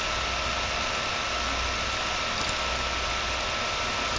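Steady background hiss with a low hum and faint steady whine tones: the noise of an open microphone beside a running computer. Two faint double clicks, about halfway through and near the end, like mouse-button clicks.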